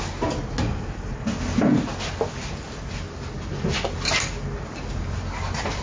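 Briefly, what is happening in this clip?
Scattered small clicks, taps and rubbing of metal brake parts being handled at a Yamaha XMAX300 scooter's rear disc brake caliper during a pad change.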